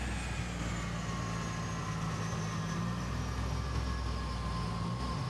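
Turbocharged 4.2-litre stroker Holden Ecotec V6 on a chassis dyno winding down after a full-power pull. The engine note drops away while a high whine falls steadily in pitch as the drivetrain and rollers spin down, and the engine settles to a steady idle near the end.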